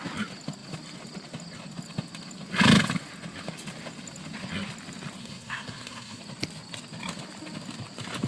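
Hoofbeats of an American Paint Horse moving under saddle on arena sand: soft, irregular thuds and ticks. About two and a half seconds in, one brief, loud rush of noise stands out above them.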